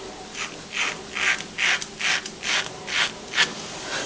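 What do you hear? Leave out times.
King C Gillette double-edge safety razor scraping through lathered stubble on a with-the-grain pass.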